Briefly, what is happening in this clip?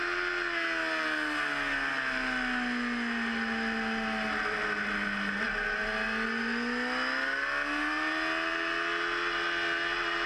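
Yamaha YZF-R6 inline-four sport bike with an aftermarket Hindle exhaust, heard from an onboard camera at racing speed.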